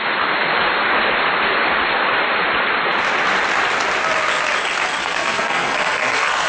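Crowd applauding, a dense steady clapping that turns brighter and crisper about two and a half seconds in.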